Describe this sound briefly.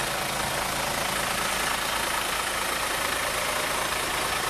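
Iveco Stralis 500's 13-litre six-cylinder diesel idling steadily.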